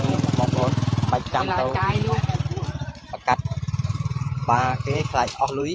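A small engine running steadily as a low, even pulsing rumble, with a man's voice talking over it; the engine sound drops out briefly a little past the halfway point.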